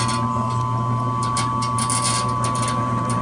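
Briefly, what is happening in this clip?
Electric winch motor of a davit boat lift running steadily, a low hum with a higher whine over it.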